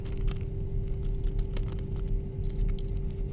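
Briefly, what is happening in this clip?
Paper banknotes rustling and crinkling as they are picked up and slid into a binder wallet's plastic pockets, in scattered short crackles, over a steady low hum.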